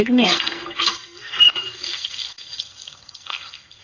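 Water splashing and things clattering on wet pebbles beside a hand pump, with a short sharp squeak about one and a half seconds in.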